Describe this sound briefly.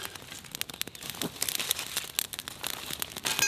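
Small campfire of dry twigs and wood shavings crackling and popping, the crackles growing denser and louder as the fire catches.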